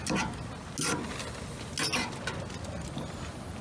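Wooden utensil knocking against the side of a small metal camping pot while stirring spaghetti in sauce: four short knocks, the loudest about a second in.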